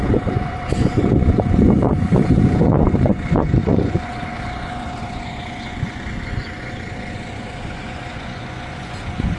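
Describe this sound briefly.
City street traffic picked up on a phone microphone: car and bus engines.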